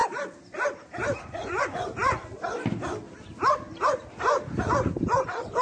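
Several dogs barking and yipping at once, a dense run of short overlapping calls with no let-up.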